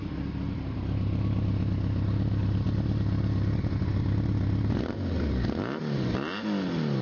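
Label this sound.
motorcycle exhaust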